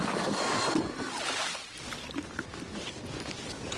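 StrikeMaster ice auger running and grinding its bit through lake ice, its motor whine under a dense rasp that cuts off about a second in. Then a quieter stretch of scattered crunching and wind noise.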